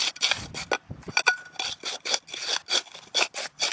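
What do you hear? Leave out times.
Shovel scraping and cutting into soil in a rapid run of gritty strokes.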